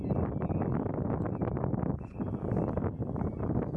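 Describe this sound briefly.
Wind buffeting the microphone, with footsteps scuffing and knocking on stone steps.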